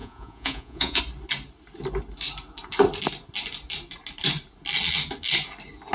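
Plastic toy knife tapping and clicking against a toy plastic potato and a plastic cutting board: a run of light, irregular taps, with a couple of longer rasping noises in the second half.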